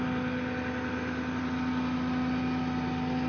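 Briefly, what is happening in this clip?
Ford F550's 6.4-litre Power Stroke V8 diesel idling steadily with an even, droning hum.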